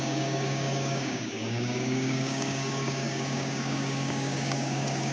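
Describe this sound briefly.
Honda RC51 SP2's V-twin engine idling steadily through a shortened Yoshimura RS-3 slip-on exhaust.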